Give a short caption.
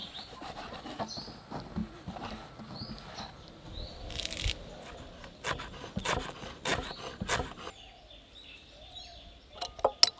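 Kitchen knife cutting through bread and chopping herbs on a wooden board, a series of irregular knocks, with birds chirping.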